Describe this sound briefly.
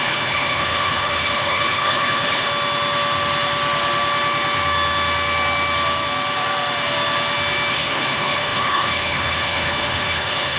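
CNC router spindle engraving 3 mm acrylic with a 6 mm end mill: a steady high whine over the hiss of the bit cutting, with a lower hum that comes and goes.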